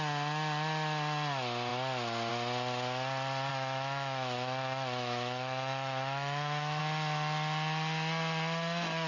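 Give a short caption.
Vintage Husqvarna two-stroke chainsaw with a 28-inch Sugihara bar and .404 chain, running at high revs while cutting through a log.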